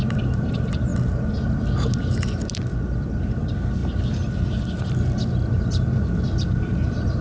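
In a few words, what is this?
outdoor ambience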